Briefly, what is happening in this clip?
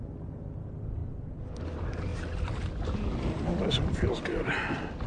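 Steady low drone of a distant motorboat engine over the water, with wind on the microphone.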